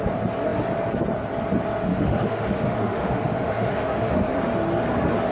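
Outboard-powered speedboat running at speed: engine noise with a steady whine over the rush of wake and spray, and wind buffeting the microphone.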